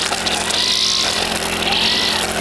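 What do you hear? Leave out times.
Backpack brush cutter engine running under load, its nylon line head with square nylon line cutting grass.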